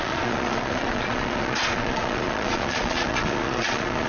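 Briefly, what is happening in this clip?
Squash cakes sizzling on a stovetop griddle pan.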